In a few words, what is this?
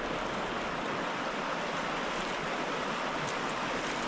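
river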